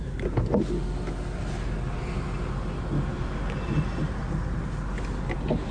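Electric sunshade motor running inside a BMW 745Li's rear cabin as the shade moves, with a few sharp clicks, over a steady low hum.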